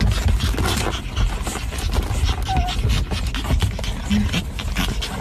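Pug puppies panting and shuffling about in a fabric pet carrier, with scratchy rustling and a couple of brief faint squeaks.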